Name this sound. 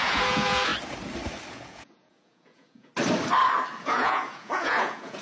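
dog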